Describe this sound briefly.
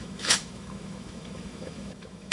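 Foil wrapper of a block of cream cheese crinkling as it is slit open with a knife and peeled back: a few short crinkles.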